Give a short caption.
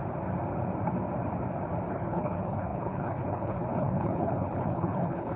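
Steady road and engine noise of a car driving at speed on a highway, heard from inside the cabin.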